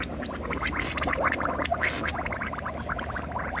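A child blowing bubbles with her mouth at the surface of swimming-pool water: rapid, irregular bubbling and popping as she breathes out into the water.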